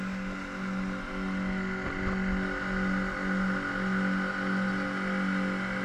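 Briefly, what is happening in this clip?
Outboard motor of an open boat running steadily at speed, a continuous drone with a regular throb, over the rush of water and wind.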